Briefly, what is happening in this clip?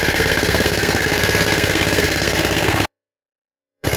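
A small engine running steadily with a fast, even pulse.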